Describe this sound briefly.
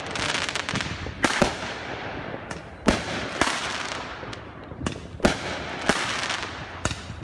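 Aerial fireworks going off: about eleven sharp bangs at uneven intervals, some in quick pairs, with a hissing haze between them.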